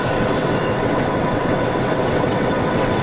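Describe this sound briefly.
Diesel locomotive engine idling steadily, a constant mechanical hum with a few faint clicks.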